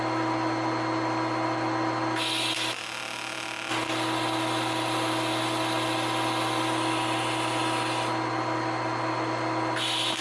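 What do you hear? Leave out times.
TIG welding tacks.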